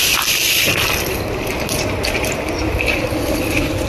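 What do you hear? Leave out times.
Footsteps crunching on dry leaf litter, with dry brush rustling. The rustle is irregular.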